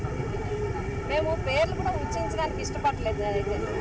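A woman talking to a press microphone, over a constant low rumble and a steady hum.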